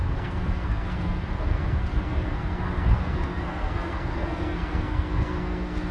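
Street traffic: vehicle engines running, a steady low rumble with a constant engine hum.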